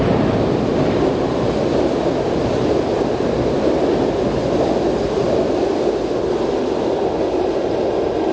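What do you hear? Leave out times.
Electric locomotive-hauled passenger train with yellow coaches passing close below.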